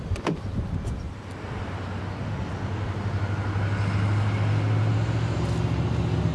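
Two sharp clicks as a pickup truck's exterior door handle is pulled and the latch releases, opening the door. A low vehicle engine hum then swells over the next few seconds.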